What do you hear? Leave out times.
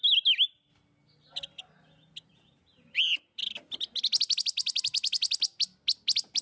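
Silver-eared mesia singing: repeated phrases of quick whistled notes and fast buzzy trills.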